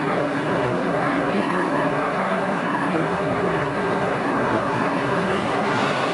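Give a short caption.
Several dirt-track race car engines running hard around the oval. Their overlapping pitches rise and fall as the cars accelerate and lift through the turns.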